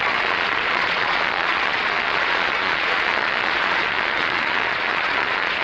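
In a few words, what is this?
audience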